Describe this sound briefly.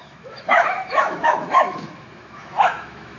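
Dog barking.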